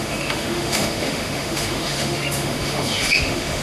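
Wild birds chirping and calling in short, quick whistles over a steady low hum, with one sharp click about three seconds in.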